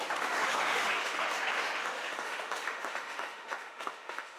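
Audience applauding, rising quickly to full strength and thinning out to more scattered claps near the end.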